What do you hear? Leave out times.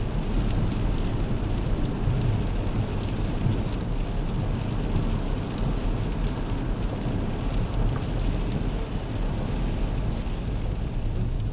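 Rain hitting the windscreen and roof of a VW bus as it drives, heard from inside the cab, with steady engine and road noise underneath.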